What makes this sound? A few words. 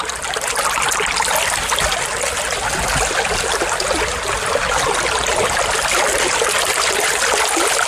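water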